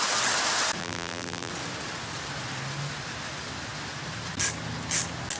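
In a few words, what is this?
hand tools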